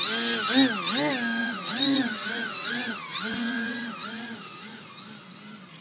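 Electric motor and propeller of a Telink SU-29 RC plane, its pitch swinging up and down about twice a second as the throttle is worked, growing fainter as the plane flies away.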